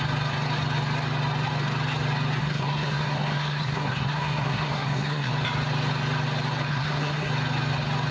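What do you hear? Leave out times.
Portable drum concrete mixer running steadily at a constant pitch, a loud unbroken drone with a strong low hum, while it is being loaded.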